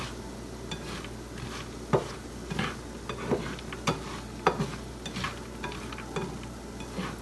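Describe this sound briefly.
A spatula stirring Cheerios in a non-stick frying pan.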